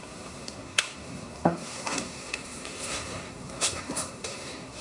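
Irregular sharp metallic clicks and knocks from a socket wrench on the camshaft sprocket bolt as the camshaft of a Ford 2.3L four-cylinder head is forced back and forth. The camshaft turns only with force because one of its bearings has seized from lack of oil; it has just been oiled to free it.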